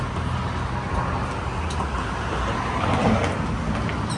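Steady rumble of road traffic, swelling as a vehicle passes about three seconds in. A few light clicks near the end.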